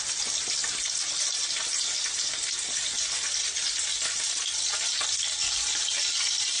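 Bacaladillas (blue whiting) coated in chickpea flour frying in hot oil in a pan: a steady sizzle with small crackles, growing a little louder near the end.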